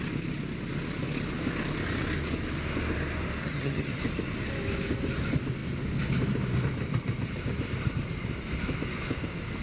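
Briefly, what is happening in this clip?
A diesel-electric locomotive hauling a passenger train passes close by, its engine running with a steady low hum.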